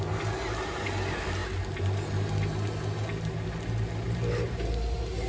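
Remote-control toy wheel loader's small electric drive motor and gears whirring steadily as it drives over loose soil.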